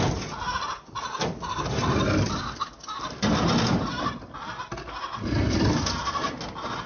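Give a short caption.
A flock of sheep bleating, many calls overlapping one another, with a few sharp knocks among them.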